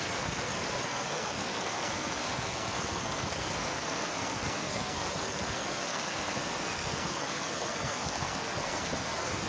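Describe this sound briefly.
A rocky mountain stream rushing over and between boulders, a steady, unbroken water noise.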